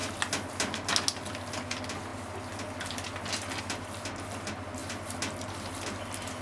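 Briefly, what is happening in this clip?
Wooden chopsticks clacking against a frying pan while stirring ground pork in sauce.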